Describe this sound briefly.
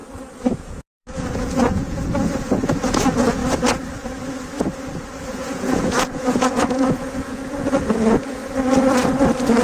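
A mass of honeybees buzzing steadily around an opened hive, with scattered short knocks and handling noises from the frames and box.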